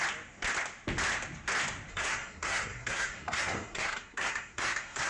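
Hands clapping in a steady slow rhythm, about two claps a second, close to the microphone.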